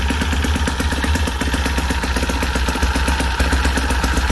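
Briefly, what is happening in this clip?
Clicks, handling noises and a short whir.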